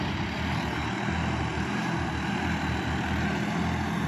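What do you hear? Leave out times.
Sonalika DI 50 tractor's diesel engine running steadily under load as it pulls a rotary tiller through a wet paddy field, slowly getting louder as it comes closer.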